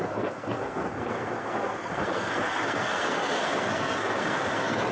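Wind buffeting the microphone, then the four jet engines of a Boeing 747-400 on final approach growing steadily louder from about two seconds in, with a faint high whine over the rumble.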